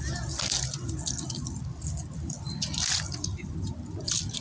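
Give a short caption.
Dry twigs and leaf litter crackling, with several sharp clicks and snaps scattered through, over a low steady rumble.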